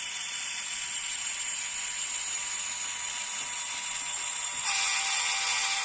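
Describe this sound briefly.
Kato N-scale SD70 diesel locomotive with a DCC sound decoder, its diesel engine sound coming thin and high through the tiny onboard speaker, over the running noise of the model on its track.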